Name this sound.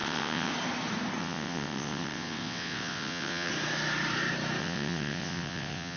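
vehicle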